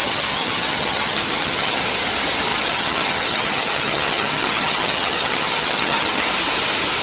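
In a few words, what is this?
waterfall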